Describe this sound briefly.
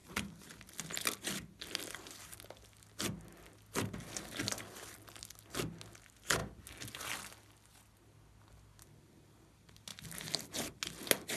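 Hands kneading, squeezing and pulling apart a large mass of glossy slime: clusters of sticky crackles, pops and tearing sounds, with a couple of short pauses.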